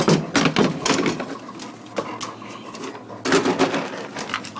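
Dry dog food clattering: irregular clicks and rattles in two spells, one at the start and one after about three and a half seconds.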